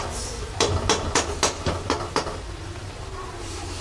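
A metal slotted spoon knocking sharply against the rim of a kadhai, about seven quick clanks in a second and a half. Then the masala frying with a faint hiss.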